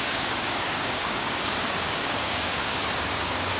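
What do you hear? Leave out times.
Steady, even rush of water falling at Nanataki waterfall.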